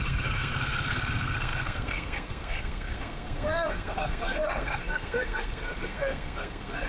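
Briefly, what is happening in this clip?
Dirt bike engine revving under load on a steep, loose dirt climb.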